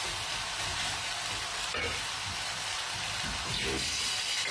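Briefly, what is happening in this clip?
Spaghetti sizzling steadily as they fry in an aluminium frying pan. Several sharp knocks and scrapes of a cooking utensil against the pan stand out over the sizzle.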